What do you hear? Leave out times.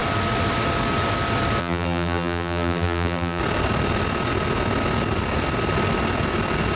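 Cabin noise of a UH-1Y Venom helicopter in flight.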